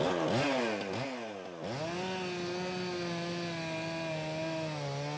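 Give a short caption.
Chainsaw on a chainsaw mill, with a steel ripping chain, sawing a one-inch board lengthwise from a log.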